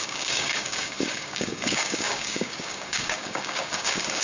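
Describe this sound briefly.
Clear plastic wrapping on a long parcel being slit with a knife and pulled apart by hand: irregular crinkling and rustling with sharp crackles.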